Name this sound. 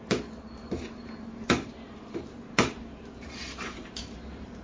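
ladle and pan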